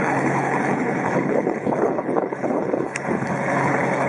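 A truck's engine running steadily, a constant low hum under an even rumble.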